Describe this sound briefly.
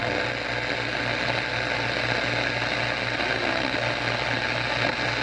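Steady rush of radio static from a Zenith H845 vacuum-tube radio's loudspeaker, with a low hum that pulses at an even rate beneath it, as the set is tuned off the station's signal.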